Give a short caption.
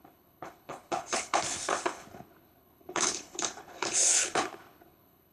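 A hand handling small plastic toys on a wooden floor: short clicks and rustles in three bursts.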